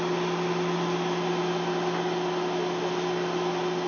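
Inside a Seoul Subway Line 5 train car rolling along a station platform: a steady running noise with a constant low hum and no change in pitch.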